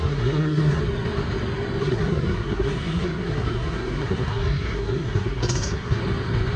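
Honda CB400 Super Four's inline-four engine running steadily at low speed amid surrounding road traffic, with two brief high-pitched chirps about two and a half and five and a half seconds in.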